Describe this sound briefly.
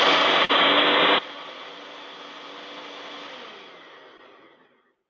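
Electric kitchen blender run in three loud bursts.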